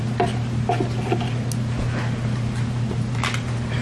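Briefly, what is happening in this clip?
Screwdriver turning out the small screws that hold the sounder board in a plastic alarm case: scattered light clicks and taps of metal on screw heads and plastic, over a steady low hum.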